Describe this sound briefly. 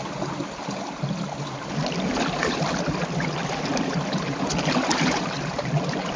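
Shallow stream trickling over stones.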